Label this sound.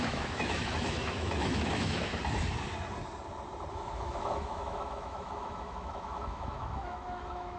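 train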